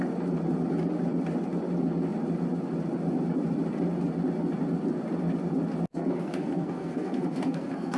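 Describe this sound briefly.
Electric dough mixer running steadily, its kneading hook turning bread dough in a steel bowl, with a motor hum and scattered light knocks of the dough against the bowl. The dough is in its first kneading with water being worked in, still rough and not yet smooth.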